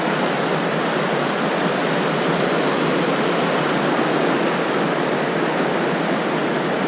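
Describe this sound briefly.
Whitewater rapids rushing loudly and steadily over rocks below a river spillway.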